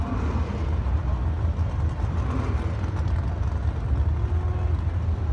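Drag-racing car engines idling, a deep steady low rumble with a busy background haze.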